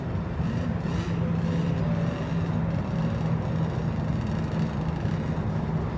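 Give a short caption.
Radio-controlled racing boats running at speed, their motors a steady high-revving note with several quick swells up and down in pitch as boats sweep past.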